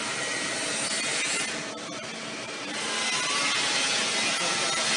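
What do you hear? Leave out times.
3-axis CNC milling machine running with its axes driving back to the home position.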